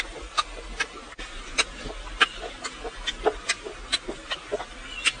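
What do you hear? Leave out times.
Close-up eating sounds of grilled river snails being eaten from a skewer.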